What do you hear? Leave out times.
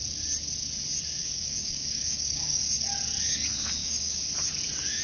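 A steady, high-pitched chorus of summer insects shrilling in the trees.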